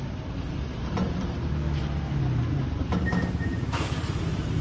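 Street traffic: a motor vehicle's engine running with a steady low rumble, and a few sharp clicks over it.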